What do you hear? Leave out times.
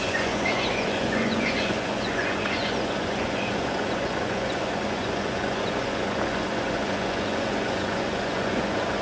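Steady outdoor background hum, as of vehicles on a game-viewing road.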